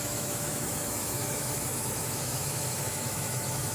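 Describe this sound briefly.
Large crawler excavator's diesel engine running steadily, with a held, even whine over the engine hum.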